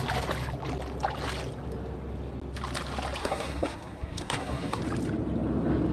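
Water sloshing against a kayak hull, with a few knocks, while a spinning reel is cranked to bring in a hooked fish. A steady hum comes in about four and a half seconds in.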